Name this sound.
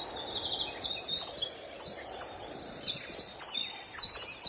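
bird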